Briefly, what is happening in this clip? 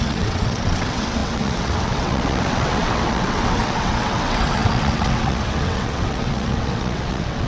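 Road traffic on a beachfront street: a couple of cars swell past and fade over a steady low rumble.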